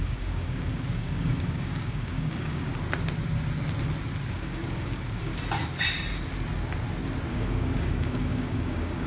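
Egg-coated bread slices with onion frying in ghee in a nonstick pan, with a steady crackling sizzle. A few faint clicks and one short, sharp clatter about five and a half seconds in.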